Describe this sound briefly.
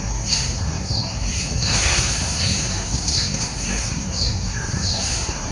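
Forest birdsong.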